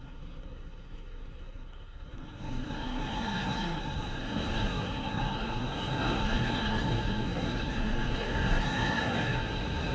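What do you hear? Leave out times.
ATV engine running as it is ridden.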